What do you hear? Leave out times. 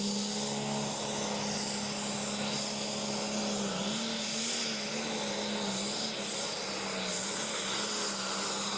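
John Deere-bodied pulling tractor's engine run at full throttle hauling the pulling sled.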